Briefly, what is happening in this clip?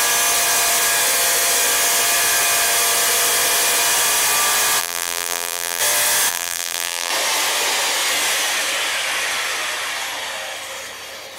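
Sliding-table wet tile saw cutting ceramic tile, plausibly a 45-degree miter cut. A few knocks come as the tile is set.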